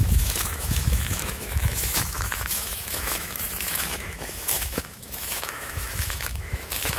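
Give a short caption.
Footsteps of a person walking uphill through dry grass and over rough ground, a continuous run of irregular steps with the grass brushing underfoot.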